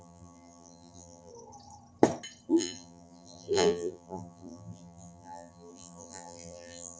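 Metal kitchen tongs and dishes clinking: three sharp clinks about one and a half, two and a half and three and a half seconds in, then a few lighter knocks.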